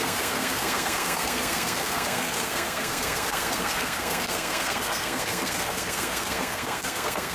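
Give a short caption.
Steady rain falling, with a constant hiss and many separate drops ticking, in a binaural recording.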